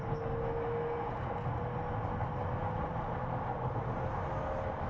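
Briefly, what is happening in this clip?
Onboard sound of a JR 207 series 1000-subseries electric train's motor car accelerating: the inverter and traction motor whine climbs in pitch as several tones rising together.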